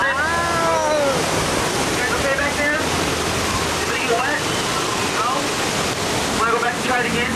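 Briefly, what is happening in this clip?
Artificial waterfall on the Jungle Cruise pouring and splashing right beside the boat, a steady rushing hiss.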